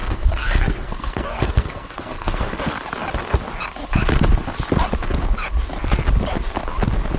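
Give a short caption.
Footsteps crunching in packed snow while climbing a trail: a steady run of irregular crunches and knocks, with low rumbling bumps on the microphone.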